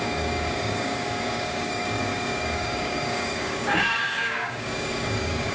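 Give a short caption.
Haas VF-9 vertical machining center running: a steady mechanical whine made of several steady tones over a hiss.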